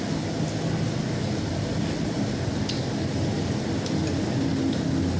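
Wok of chicken and greens cooking on an electric stove: a steady hiss, with a few faint clicks in the second half.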